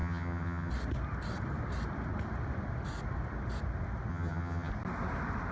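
Several short hisses from an aerosol can of galvanizing compound sprayed onto the cut end of a galvanized steel pipe, over a steady low outdoor rumble.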